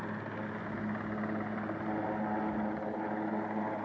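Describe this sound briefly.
A large helicopter hovering low.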